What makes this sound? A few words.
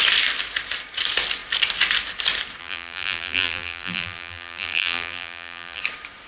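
cat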